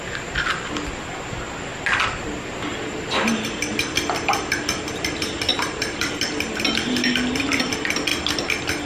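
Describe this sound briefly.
A metal spoon beating raw eggs in a ceramic bowl.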